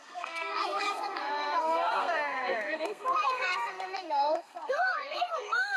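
A group of young children chattering and exclaiming over one another, several high voices overlapping.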